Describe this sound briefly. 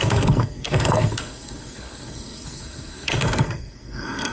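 Short runs of light, sharp clicks and taps in four bursts, with quiet between them.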